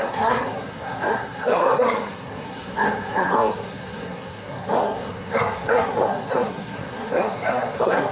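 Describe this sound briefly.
Dogs barking in a shelter kennel block.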